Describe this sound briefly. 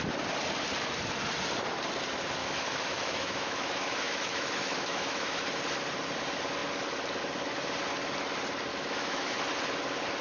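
Water rushing and splashing along a sailboat's hull, with wind buffeting the microphone and a faint steady hum underneath.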